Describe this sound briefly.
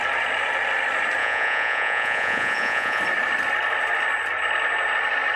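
Radio-controlled scale model construction vehicle running, a steady high whine from its electric drive.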